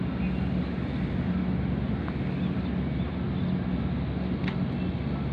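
A boat's engine running steadily with a low, even drone as the boat moves through the water, heard from on board.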